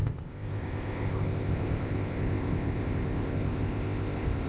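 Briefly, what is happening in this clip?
Car cabin noise while driving on a highway: steady low engine and tyre rumble.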